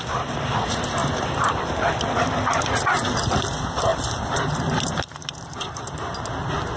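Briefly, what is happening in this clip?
A dog panting, mixed with footsteps crunching in snow and a few sharp clicks.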